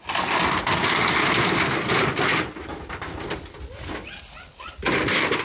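Rustling and crackling of cut leafy avocado branches and scuffing on dry ground as goats are led in on ropes and start to browse, loudest in two spells near the start and about five seconds in. A bird calls faintly near the middle.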